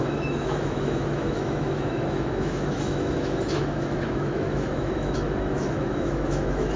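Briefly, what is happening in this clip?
Steady running noise inside a Singapore Circle Line MRT train car as it comes into a station: a continuous low hum with a faint high whine and occasional light clicks.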